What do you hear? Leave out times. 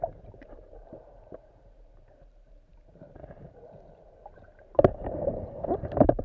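Muffled underwater water noise picked up through a camera's waterproof housing.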